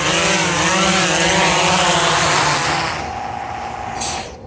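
GoPro Karma quadcopter's propellers whining, the pitch wavering as the drone descends and lands. About three seconds in the whine fades as the motors spin down, with a short burst just before they stop near the end.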